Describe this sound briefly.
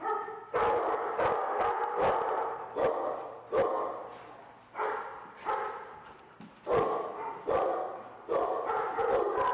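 A group of dogs barking almost nonstop, many barks overlapping.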